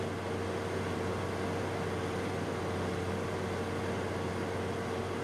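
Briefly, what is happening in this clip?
John Deere 7800 tractor's six-cylinder turbodiesel running at a steady speed, heard from inside the cab: an even low drone with a constant higher tone over it.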